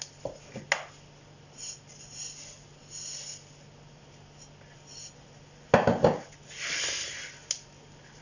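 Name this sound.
spatula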